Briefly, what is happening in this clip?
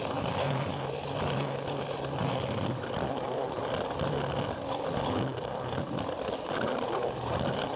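Plarail toy train running along plastic track: the battery motor and gearbox whir steadily while the plastic wheels rattle and click over the track joints, heard close up from a camera riding on the train.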